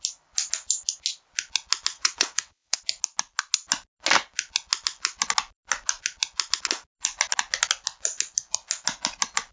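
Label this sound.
LEGO bricks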